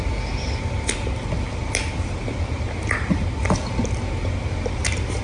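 A person chewing crunchy laundry starch chunks: quiet chewing broken by a few sharp, isolated crunches.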